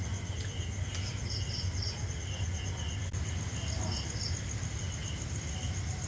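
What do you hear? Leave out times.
Crickets and other night insects calling: a steady high pulsing trill.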